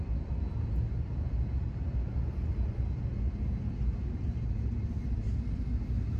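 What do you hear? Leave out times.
Train rolling through a railroad crossing: a steady low rumble, with a few faint ticks.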